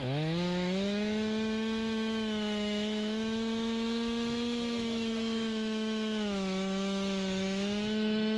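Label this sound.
chainsaw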